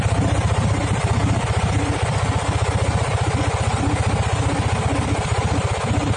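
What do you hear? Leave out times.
Boat engine running steadily under way, a loud, fast, even pulse with no change in speed.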